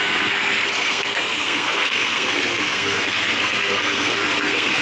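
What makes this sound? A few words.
frying meat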